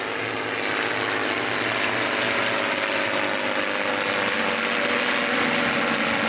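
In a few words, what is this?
propeller aircraft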